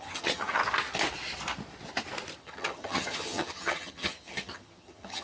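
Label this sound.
handling noise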